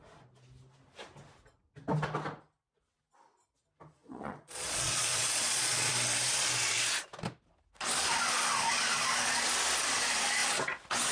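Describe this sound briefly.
Power saws cutting thick hardwood in several long, even bursts with short pauses and knocks between them.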